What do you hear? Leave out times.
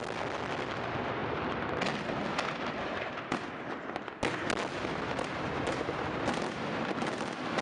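Daytime fireworks display: an unbroken barrage of bangs and crackling as aerial shells and ground-fired pieces go off in rapid succession.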